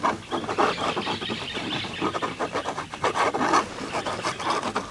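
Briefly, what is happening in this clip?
A palette knife scraping and dabbing oil paint onto a stretched canvas.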